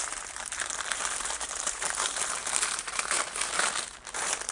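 Clear plastic zip-top bag of diamond-painting drill packets crinkling and rustling as it is handled, continuous and dense, easing briefly about four seconds in.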